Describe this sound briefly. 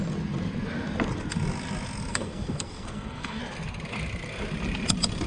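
Mountain bike rolling over rough dirt trail.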